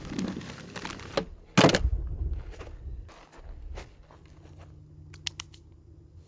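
The plastic parts of a Nature's Head composting toilet being handled and fitted back together: crinkling and rustling, then a single loud clunk about one and a half seconds in, followed by scattered light clicks and knocks.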